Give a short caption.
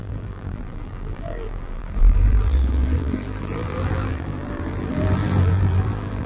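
City bus running, heard from inside the cabin.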